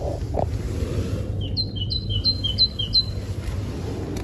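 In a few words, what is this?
bird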